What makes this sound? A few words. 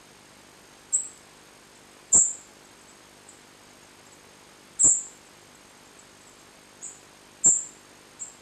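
bird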